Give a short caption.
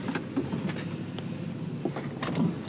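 Clicks and rattles of handling inside a truck cab.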